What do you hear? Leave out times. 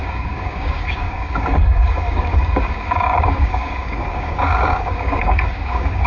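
Water rushing and splashing along a Melges 24 sailboat's hull as it sails fast under spinnaker through chop.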